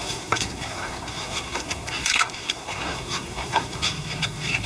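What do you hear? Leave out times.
Metal hand tools clinking and clattering as they are handled.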